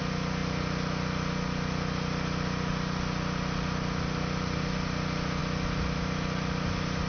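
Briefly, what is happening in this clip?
Engine-driven pressure washer.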